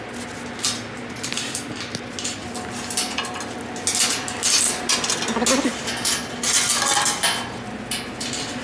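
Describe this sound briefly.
Repeated clattering and clinking of metal as a painted steel garbage bin and a metal bar cage are handled, with a steady hum underneath.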